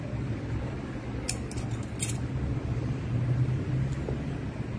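A steady low hum, with a quick cluster of light clicks about one and a half to two and a half seconds in.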